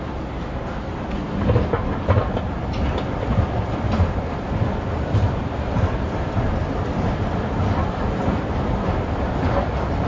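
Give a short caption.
Steady low mechanical rumble and clatter in an underground metro station.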